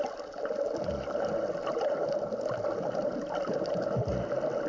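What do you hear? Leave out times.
Wave-stirred sea water over a coral reef heard underwater.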